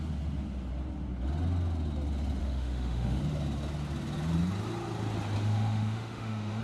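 An off-road 4x4's engine revving hard under load as it churns through deep mud and climbs a bank, its pitch rising and falling several times.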